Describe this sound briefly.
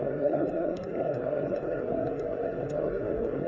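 Underwater ambience of the sea in the shallows: a steady low hum with scattered faint clicks and ticks.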